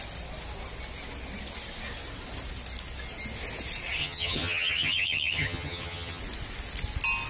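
A goat bleating once, a short high call about four and a half seconds in, over a steady low rumble.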